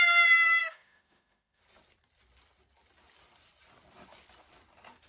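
A woman's drawn-out, high-pitched vocal exclamation falling in pitch for about a second, then faint crinkling and rustling of wrapping as a gift package is unpacked.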